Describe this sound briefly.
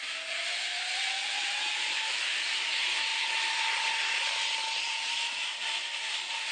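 Märklin 7778 H0-scale model of the DB class 403 electric rail car running around its track.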